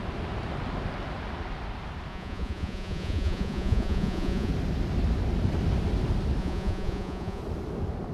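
Surf breaking and washing up a steep pebble beach, a steady wash of noise that swells louder about midway, with wind rumbling on the microphone.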